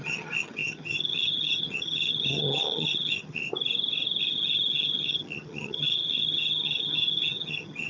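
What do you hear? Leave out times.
Night insects, crickets, calling together.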